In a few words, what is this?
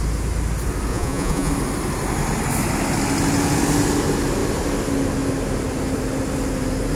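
bus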